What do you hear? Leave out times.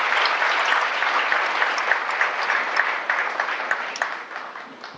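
A large audience applauding.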